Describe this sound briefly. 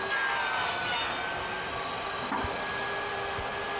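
Bosch GTS 10 J table saw running with a steady whine.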